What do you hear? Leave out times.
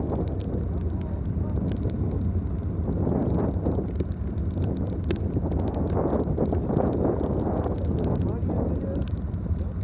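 ATV engine idling steadily while the machine stands still, with wind and rain buffeting the microphone and indistinct voices at times.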